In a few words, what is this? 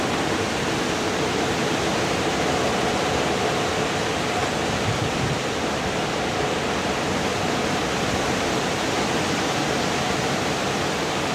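wind in trees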